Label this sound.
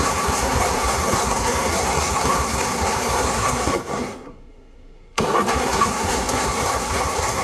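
engine starter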